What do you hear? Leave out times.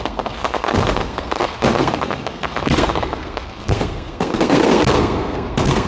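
Fireworks display.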